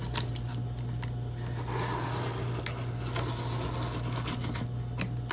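Box cutter blade drawn along the groove of a hardback book's cardboard cover, a soft scratchy cutting of paper and board lasting about three seconds, with light handling clicks before it. A single sharp knock near the end is the loudest sound.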